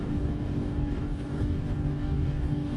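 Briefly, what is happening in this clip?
Twin-hull ski boat's motor running steadily: an even drone with a constant low tone under a wide rushing noise.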